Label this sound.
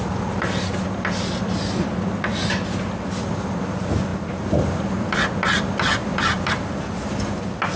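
chalk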